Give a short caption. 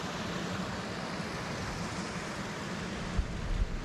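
Steady wind rushing over the microphone on an exposed mountain path.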